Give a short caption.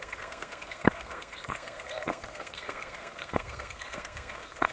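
Bicycle riding over a rough dirt path: steady tyre and wind noise broken by sharp knocks and rattles from bumps.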